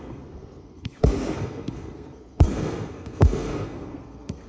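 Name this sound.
fireworks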